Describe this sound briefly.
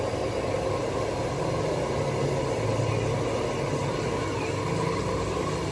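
Handheld hair dryer running steadily as it blows on a Shih Tzu puppy's fur, an unbroken rushing hiss with a motor hum.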